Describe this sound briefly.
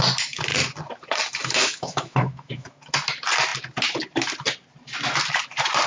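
Trading card pack wrappers being torn open and crinkled by hand.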